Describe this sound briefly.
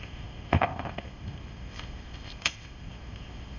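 Scissors snipping through the stems of small citrus fruit on a tree: three sharp snips.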